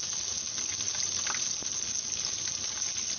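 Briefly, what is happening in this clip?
Floured black sea bream bones and trimmings deep-frying in a pan of hot oil: a loud, steady, dense sizzle, with a few faint knocks from the chopsticks turning the pieces.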